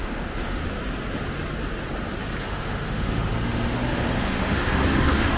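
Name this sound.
truck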